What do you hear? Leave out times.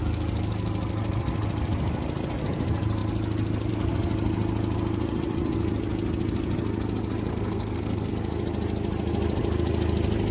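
1960 Land Rover Series II 88-inch pickup's four-cylinder petrol engine idling steadily.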